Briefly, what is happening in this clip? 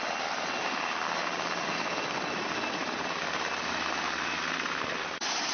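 Remote-control model Black Hawk helicopter running, its spinning rotors making a steady whirring noise.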